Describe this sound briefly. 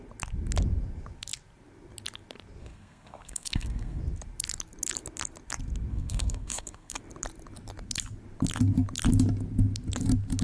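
Wet ASMR mouth sounds close to the microphone: quick, moist clicks and smacks of lips and tongue over low breathy swells.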